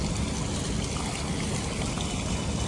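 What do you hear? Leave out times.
Fountain water splashing into its basin: a steady rushing noise that slowly grows fainter.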